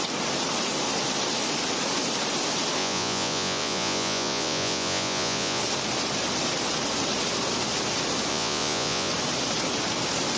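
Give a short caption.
A mass of cobblestones sliding and pouring out of a barge's hold, making a steady, unbroken rushing noise.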